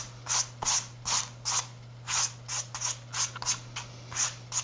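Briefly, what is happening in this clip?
Pencil eraser rubbing gently over watercolour paper to lift pencil lines.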